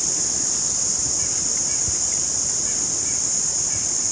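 Steady high-pitched insect chorus.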